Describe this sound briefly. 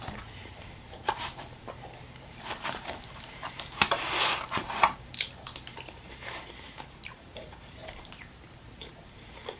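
A person chewing disco fries (fries with melted mozzarella and gravy) close to the microphone: wet chewing, lip smacks and bites.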